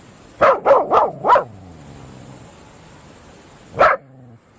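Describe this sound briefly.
Groenendael Belgian Shepherd dogs barking in volleys of short, sharp barks, often four or five in quick succession.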